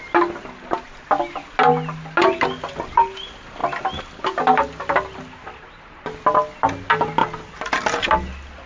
At the Hoscheid Klangwanderweg - sentier sonore. A Sound object by Alan Johnston entitled Choeur de la foret. The object looks a little like a wooden shrine. A very basic construction seated close to the small stream that crosses the valley. At the ceiling of the construction there are several strings attached which hold wooden paddels. Those peddals start to swing in the wind or as you move them by walking thru and as the clash together they make these sounds.
more informations about the Hoscheid Klangwanderweg can be found here:
Projekt - Klangraum Our - topographic field recordings, sound art objects and social ambiences
Luxembourg, 3 June 2011, 19:18